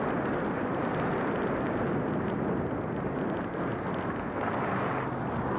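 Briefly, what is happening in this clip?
Skis sliding and scraping over snow at speed, with wind rushing past the microphone.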